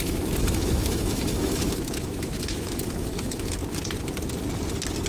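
Bonfire burning: a steady low rush of flames with frequent sharp crackles and pops.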